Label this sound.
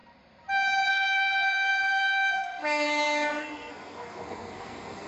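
freight train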